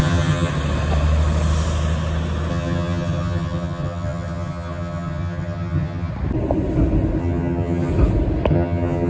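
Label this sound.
streetcar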